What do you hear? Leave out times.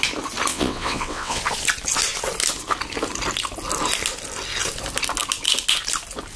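Close-miked eating sounds: wet chewing and smacking of king crab meat, with irregular clicks and crackles as the crab shell pieces are handled and the meat is picked out.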